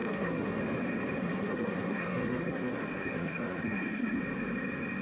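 London Underground battery locomotives L46 and L45 running away into the tube tunnel: a steady low rumble that slowly fades, with a steady high whine over it.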